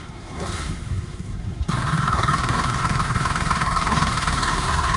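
Engine of a wooden river ferry boat running steadily with a fast, even beat, cutting in abruptly about two seconds in. Before it, faint splashing of people bathing in the river.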